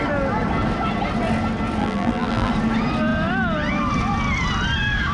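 Steady low rumble of a spinning amusement-park ride's machinery, with riders' voices crying out in rising and falling shrieks from about halfway through.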